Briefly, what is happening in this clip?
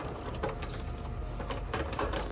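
Metal clicks and knocks of a nut driver turning the screw of the sheet-metal strap that clamps an AC dual run capacitor can to its bracket.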